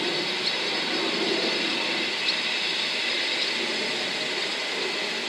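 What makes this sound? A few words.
jet engine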